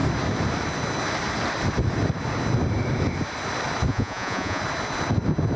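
Wind buffeting the camera microphone: a steady rushing noise with uneven low rumbling gusts.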